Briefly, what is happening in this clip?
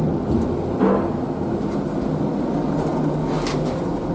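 Toshiba NEW SPACEL elevator car travelling upward between floors: a steady low hum and rumble.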